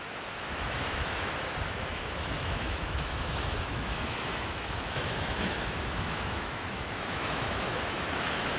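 Wind rushing and buffeting over the microphone, mixed with the wash of surf on the Sea of Azov shore. It swells about half a second in.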